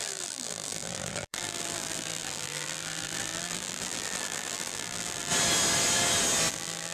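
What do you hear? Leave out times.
Cutters Edge rescue saw with a Bullet Blade, its two-stroke engine held at full throttle while cutting through a tarred roof.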